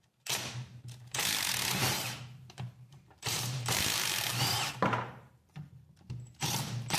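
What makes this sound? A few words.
impact wrench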